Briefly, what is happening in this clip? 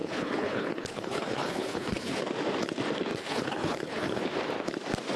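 A 100-shot (4x25) 1.2-inch fireworks cake firing: many shots in quick, irregular succession over a dense, continuous hiss and crackle.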